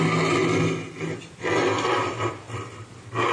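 Scratchy rubbing noise close to the microphone in three bursts: a long one at the start, a shorter one about halfway, and a brief one near the end.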